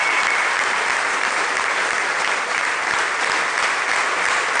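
Concert audience applauding between songs: dense clapping that turns into a more even, rhythmic clap in the second half. A high, steady whistle sounds over it for about the first second.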